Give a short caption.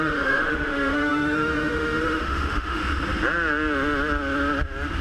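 Dirt bike engine revving hard while being ridden, its pitch climbing and falling back over and over as the throttle is opened and chopped. There are brief cut-outs between pulls, and steady wind rumble on the helmet-mounted camera.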